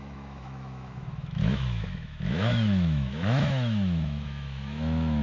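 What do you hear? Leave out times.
BMW R1300GS boxer twin through a Remus 8 2.0 exhaust, accelerating hard through the gears with repeated rising revs, each dropping back at a shift.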